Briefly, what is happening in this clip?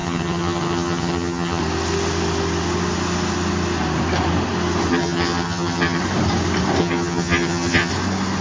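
Caterpillar 325L excavator's diesel engine running steadily under hydraulic load, with water splashing and pouring over the cab from its own bucket.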